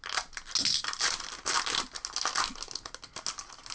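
Foil wrapper of a trading card pack being slit and pulled open by hand, giving a run of irregular crinkles and crackles.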